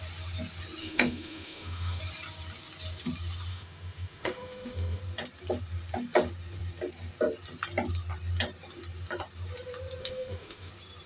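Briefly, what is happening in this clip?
Sliced onions sizzling in hot oil in an aluminium kadai, stirred with a wooden spatula that scrapes and taps against the pan.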